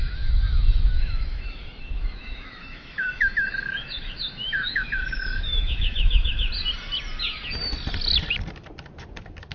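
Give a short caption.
An edited sound collage.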